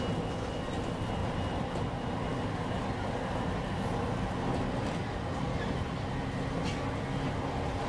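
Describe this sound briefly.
JR Kyushu 815 series electric train running at steady speed, heard from inside at the front of the train: a constant rumble of wheels on rails with a faint steady hum running through it.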